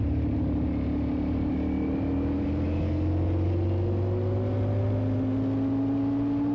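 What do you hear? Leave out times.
Ducati Panigale V4's V4 engine through an Akrapovič GP exhaust, heard from the rider's seat while riding. The engine note falls and rises again several times as the throttle is closed and opened.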